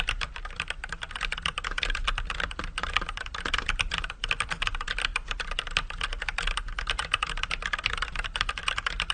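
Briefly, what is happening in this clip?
Continuous normal-speed typing on an Archon AK87 hot-swap mechanical keyboard with unlubed Everglide Red 67g linear switches fitted with switch films and white PBT keycaps: a dense, steady stream of keystroke clacks.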